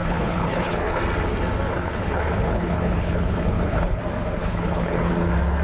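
Steady low engine drone with a constant hum, from vehicles idling and driving past on a city street.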